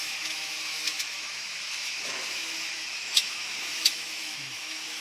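Steel parts of a hand-worked safe-lock expansion plate mechanism clicking as its bolt bars slide in and out: a few sharp metallic clicks, the two loudest about three and four seconds in, over a steady hiss.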